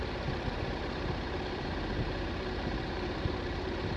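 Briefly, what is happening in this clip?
Triumph Thunderbird motorcycle engine running at a steady cruise, its pitch drifting slightly with road speed, over a steady rush of wind and tyre noise on wet tarmac.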